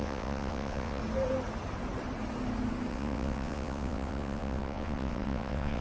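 City street traffic: a steady rumble of road noise with a motor vehicle's engine hum, and faint high whines in the middle.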